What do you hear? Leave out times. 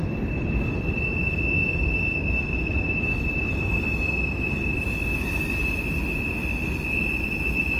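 Freight train cars rolling over a bridge on a sharp curve, with a steady low rumble.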